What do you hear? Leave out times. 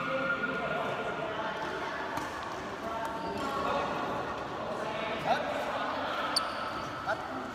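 Badminton rally: rackets smacking the shuttlecock in sharp, irregular hits, echoing in a large hall.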